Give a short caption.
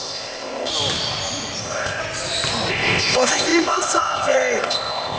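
A basketball bouncing on a hardwood gym floor, with players' shouted calls, all echoing in a large sports hall.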